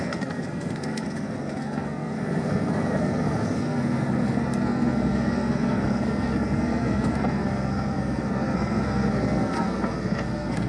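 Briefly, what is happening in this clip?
Bulldozer's diesel engine running under load, its note shifting up and down several times as the blade pushes a pile of caviar boxes, with scattered cracks and crunches of the boxes breaking.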